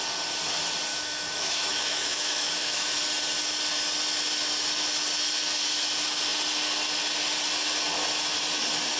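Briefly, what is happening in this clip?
Plasma cutter cutting steel.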